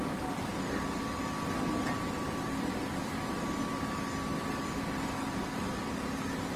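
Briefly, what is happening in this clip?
Hydraulic horizontal baler running: a steady machine drone with a few held tones that come and go above it.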